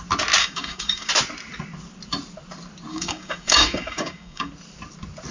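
Porcelain lamp holder being pushed up and fastened onto a metal electrical box: scattered small clicks and scrapes, with one sharp clack just under four seconds in.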